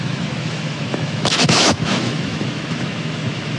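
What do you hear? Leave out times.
Steady low hum and hiss of a room's background noise, with no voices.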